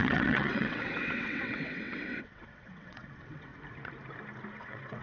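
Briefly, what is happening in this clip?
Scuba diver breathing through a regulator underwater.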